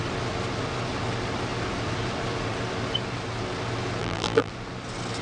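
Steady background noise with a low hum, and one brief sharp sound about four and a half seconds in.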